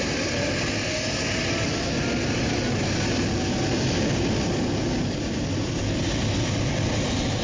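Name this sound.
jet engine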